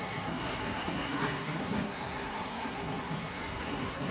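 Six-nozzle liquid filling machine for 25-litre jerrycans running, a steady mechanical hum with a constant whine through it.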